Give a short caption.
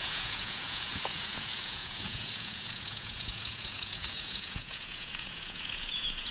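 Cherry tomatoes sizzling steadily in oil in a small frying pan over a hexi (hexamine) stove, with a few faint ticks from a knife turning them in the pan.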